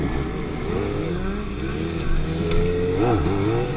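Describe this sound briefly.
Stunt sportbike engine revving up and down as the rider works the throttle.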